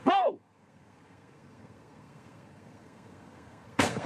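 A single shouted "Pull!" call for a clay target. Then steady wind noise for about three seconds, broken right at the end by the sharp report of a shotgun shot.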